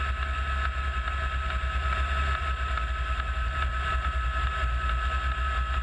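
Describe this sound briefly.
Rescue helicopter's turbine engine and rotor running steadily while it hovers, with a deep rotor beat and a steady whine, heard close up from outside the fuselage.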